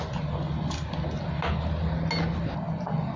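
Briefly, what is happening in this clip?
Metal spatula scraping and knocking against the pan while stirring a bubbling curry.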